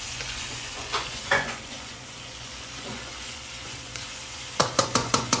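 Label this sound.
stir-frying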